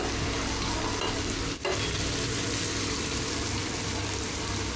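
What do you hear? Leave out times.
Chicken leg pieces frying in masala in a stainless steel pan, sizzling steadily while a perforated steel spoon stirs them, with a few sharp clinks of the spoon against the pan.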